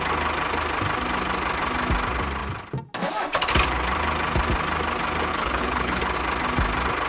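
Tractor engine starting and running with a steady chug. The sound breaks off briefly about two and a half seconds in and then picks up again.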